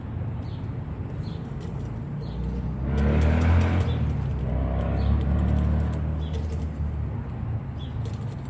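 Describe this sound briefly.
A vehicle passing outside.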